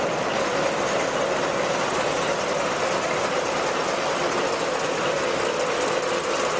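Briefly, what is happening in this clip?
Road roller's diesel engine running steadily with a fast, rattling knock.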